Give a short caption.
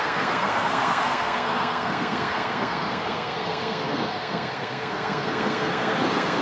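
An Airbus A320neo's CFM LEAP-1A turbofan engines at high thrust during the takeoff roll, heard from behind as the jet accelerates away.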